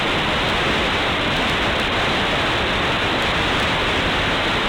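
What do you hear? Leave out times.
Loud, steady hiss like static, with no beat, tones or voices coming through. It is pinned near full loudness the whole time, the sign of a saturated, overloaded recording.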